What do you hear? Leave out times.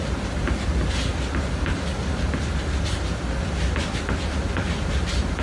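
White oil pastel scratching over heavyweight paper in short, irregular strokes as letters are written, faint above a low steady hum.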